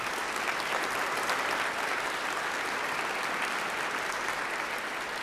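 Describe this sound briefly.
Audience applauding.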